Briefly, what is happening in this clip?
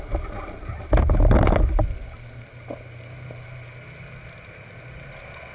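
Muffled knocks and splashes from a speargun being handled at the water's surface, heard underwater.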